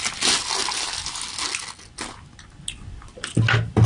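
Water poured from a plastic bottle into a paper cup, a rushing sound lasting about two seconds. Near the end come two short, low vocal sounds from a man.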